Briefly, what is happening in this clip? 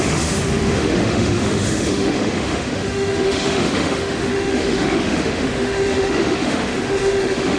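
A manifest freight train's cars rolling past on the rails: a loud, steady rumble and clatter of wheels with a thin steady tone underneath.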